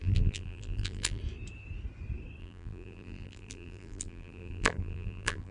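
Scattered sharp clicks and taps of hand tools being handled, over low wind rumble on the microphone, with a short high trill repeating faintly throughout.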